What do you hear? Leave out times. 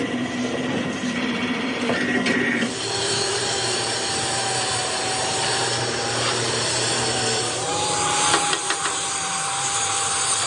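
Angle grinder grinding along a steel truck-frame channel.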